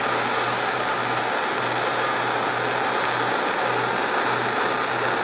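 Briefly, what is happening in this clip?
An ESAB Rebel 235 MIG welder running a spray-transfer arc on .045 wire at about 29 to 30 volts and 285 amps, a steady hiss.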